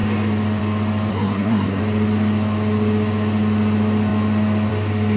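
Bathroom exhaust fan, a small mains-powered axial fan, running steadily with a hum and a rush of air. About five seconds in its power cuts off and the pitch starts to fall as the blades wind down. The humidity controller has switched it off because the humidity has cleared.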